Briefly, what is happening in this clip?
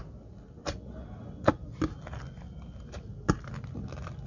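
Crunchy slime full of small white beads being pressed and poked by hand in a glass dish: scattered sharp crackles and pops.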